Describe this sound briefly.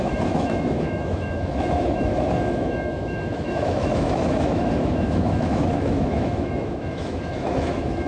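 Freight train cars rolling past over a grade crossing, wheels clattering over the rail joints, while the crossing's warning bell rings.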